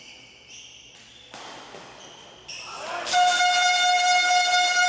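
A few short pitched notes at changing pitches, then a loud, steady, horn-like tone starts about three seconds in and holds.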